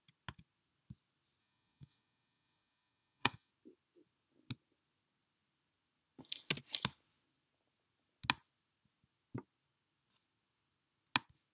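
Computer mouse clicks: scattered single clicks every second or two, with a quick flurry of clicks about six and a half seconds in.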